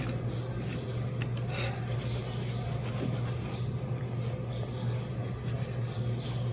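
Wooden pencil scratching on paper in short strokes during drawing, over a steady low hum.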